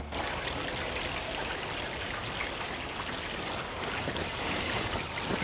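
Small rock waterfall spilling into a backyard garden pond: a steady trickle and splash of water, cutting in about half a second in.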